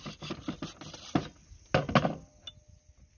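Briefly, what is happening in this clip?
Quick mechanical clicks and rattles of a handbrake lever being worked.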